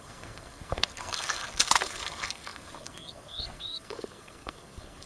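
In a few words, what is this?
water splash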